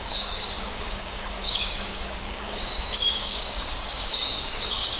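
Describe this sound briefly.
Rainforest ambience: many birds giving short, high calls and chirps, overlapping and scattered throughout, over a steady background hiss.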